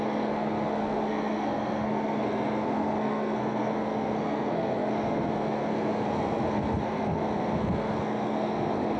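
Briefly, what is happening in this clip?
Hurricane-force wind and wind-driven rain rushing steadily through a building's entryway, with a steady low hum underneath.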